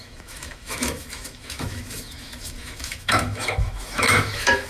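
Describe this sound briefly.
Scattered light clicks and knocks of hands and parts being handled in and around a toilet tank.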